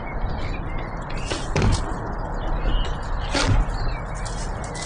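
Two sharp knocks, nearly two seconds apart, over faint steady background noise.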